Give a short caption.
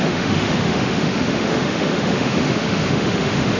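Steady roar of breaking surf.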